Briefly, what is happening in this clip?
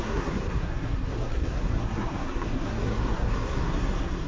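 KTM Adventure motorcycle riding at highway speed: a steady rumble of engine, wind and road noise, getting a little louder as the bike picks up speed.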